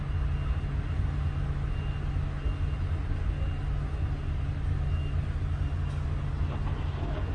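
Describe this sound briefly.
Petrol-station fuel dispenser running as it pumps gasoline into a car's tank, a steady low hum.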